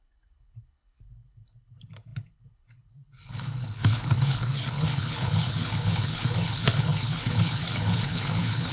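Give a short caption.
A few sharp clicks.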